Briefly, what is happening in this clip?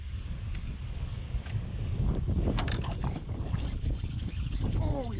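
Wind buffeting the microphone: a low, gusty rumble that grows louder over time.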